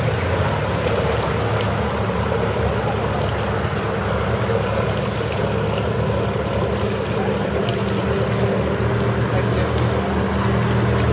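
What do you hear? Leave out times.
Inboard diesel engines of river cruisers running slowly at low revs.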